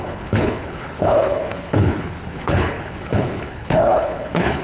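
Footsteps climbing open steel stairs: a steady series of about nine heavy footfalls on the metal treads, several of them leaving the tread ringing briefly.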